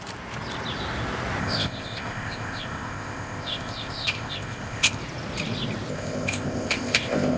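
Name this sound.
outdoor ambience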